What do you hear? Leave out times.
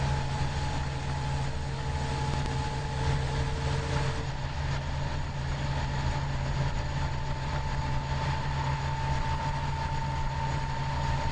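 Diesel locomotive running steadily under way, heard from the cab: a constant low drone with steady whining tones on top.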